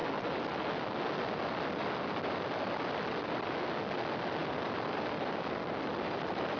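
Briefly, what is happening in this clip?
Mitsubishi MU-2's twin Garrett TPE331 turboprops running loud and steady, heard from inside the cockpit as the aircraft taxis onto the runway and starts its takeoff.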